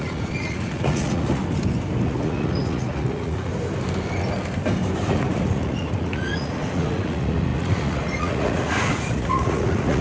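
Empty intermodal well cars of a freight train rolling past close by: a steady rumble of steel wheels on rail, with scattered short wheel squeals and a few sharp clicks.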